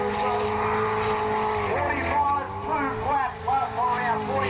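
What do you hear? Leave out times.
A V8 jet sprint superboat's engine running hard on the course. Its revs dip briefly and climb again several times.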